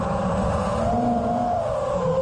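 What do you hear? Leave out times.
Brushless motors and propellers of a 5-inch FPV freestyle quadcopter whining.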